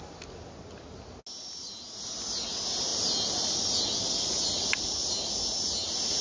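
A steady, high-pitched insect chorus, like crickets or cicadas, comes in about one and a half seconds in. Before it there are a few light clicks from fishing gear being handled.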